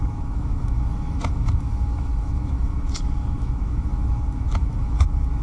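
Steady low rumble of room background noise with a faint thin hum, broken by a few sharp clicks about one and a half, three, four and a half and five seconds in.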